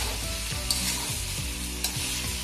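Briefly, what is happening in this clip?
Mixed vegetables sizzling in oil in a metal kadai while a metal spatula stirs them, with about five scraping strokes against the pan over the steady sizzle.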